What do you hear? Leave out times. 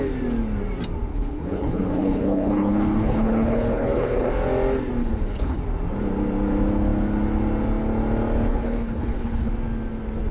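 1994 Ferrari 512TR's flat-12 engine accelerating through the gears, heard from inside the cabin.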